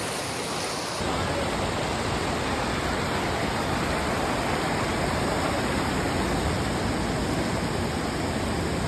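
Fast creek water rushing over rocks, a steady rush that grows fuller and deeper about one and a half seconds in.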